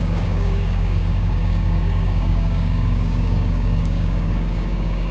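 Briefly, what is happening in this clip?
The Kenworth rollback's 300-horsepower PACCAR diesel engine idling with a steady, even hum, heard from inside the cab.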